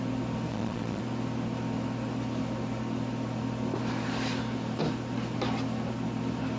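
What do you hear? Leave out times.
Steady low hum in the room, even and unchanging.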